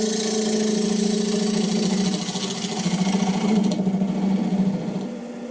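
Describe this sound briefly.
Wood lathe running with a steady motor hum and a thin high whine while a turning tool cuts inside a spinning sycamore box, making a steady hiss.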